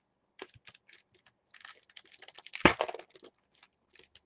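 Foil trading card pack crinkling as it is handled and torn open, with one sharp loudest rip about three seconds in.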